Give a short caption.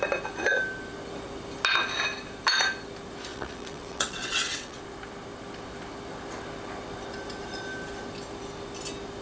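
Cleaver chopping green onions on a plastic cutting board.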